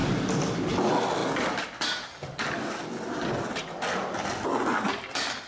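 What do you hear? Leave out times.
Skateboards in use: wheels rolling on a wooden mini ramp and on concrete, with repeated sharp knocks of boards popping and landing, and a board grinding a metal rail.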